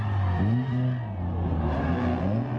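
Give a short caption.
Car engines revving up and down with tyres screeching as cars spin donuts.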